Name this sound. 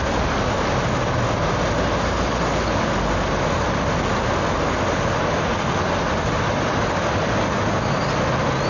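floodwater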